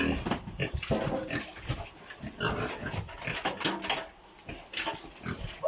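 Domestic pigs grunting and chomping as they eat feed at a trough.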